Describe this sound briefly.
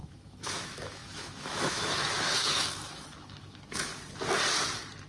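Foamy body sponges squeezed and swished by hand in a basin of sudsy water: wet squelching and sloshing that comes in several swells, with water and suds streaming off as the sponges are wrung.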